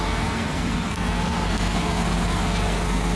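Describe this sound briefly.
A steady engine hum at an even pitch, over a constant wash of traffic-like noise.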